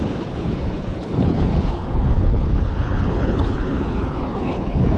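Ocean surf washing against the shoreline rocks, swelling louder a couple of times, with wind buffeting the microphone.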